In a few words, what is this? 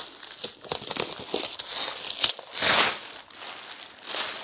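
packaging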